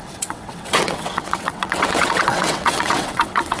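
Rapid, irregular clicking and popping, about eight a second, typical of pressurised water gurgling and spitting out of a leaking pipe joint.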